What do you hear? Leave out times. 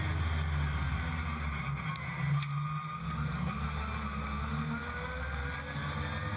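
Rallycross race car's engine running hard under racing load, heard from a camera mounted on its bonnet, its revs rising and falling through gear changes.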